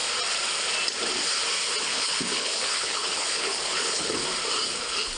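Steady, loud sizzling hiss as a little water hits onion, garlic and chili paste frying in hot mustard oil in a metal kadai, the water boiling off the hot oil.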